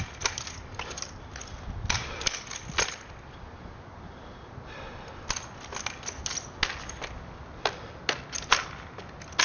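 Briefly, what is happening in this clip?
Color guard drill rifle being spun, tossed and caught: sharp slaps and clacks of hands striking the rifle, coming irregularly and often several in quick succession, with a couple of short pauses.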